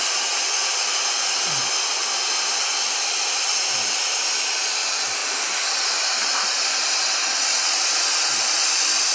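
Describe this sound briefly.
Steady rushing hiss of air being blown into a dead deer's lungs to reinflate them.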